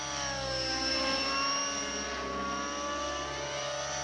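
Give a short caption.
Align T-Rex 600N nitro RC helicopter in flight: its two-stroke glow engine and rotors give a loud, pitched whine that rises and falls again and again as it manoeuvres.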